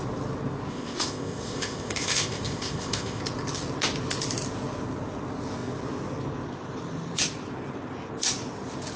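Scattered sharp clicks and taps, half a dozen or so, the loudest two near the end: scissors working on plastic weaving strips and hand tools set down on a hard tile floor.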